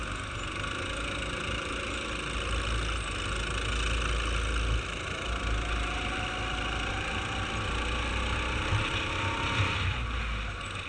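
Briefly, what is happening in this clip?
Go-kart engine running hard on a racing lap.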